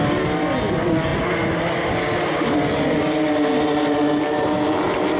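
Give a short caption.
Several two-stroke racing karts running at race pace, their overlapping engine notes rising and falling as they accelerate and slow through the corners.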